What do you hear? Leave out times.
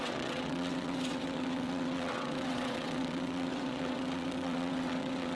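Gas-engined DR Power wood chipper running steadily while shredding coconut husks into fiber, the engine's steady hum under a rushing chipping noise.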